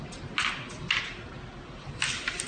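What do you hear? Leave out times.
Small metal connector parts clicking and clinking as they are slid off a fiber-optic cable and set down on a workbench: about a dozen irregular sharp clicks.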